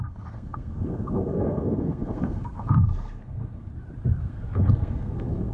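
Wind rushing over the microphone and choppy water slapping against the hull of a Hobie Pro Angler fishing kayak, with a few low thumps about two and a half, three and a half and four and a half seconds in.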